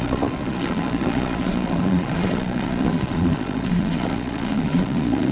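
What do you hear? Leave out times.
A sailboat under way.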